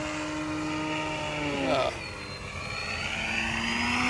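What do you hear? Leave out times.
Electric motor and propeller of a scale RC Fokker Eindecker model in flight.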